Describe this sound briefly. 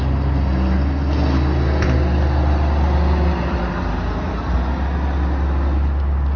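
Fastwave Tiger Shark brushless radio-controlled speedboat running at speed as it pulls away, over a steady low rumble.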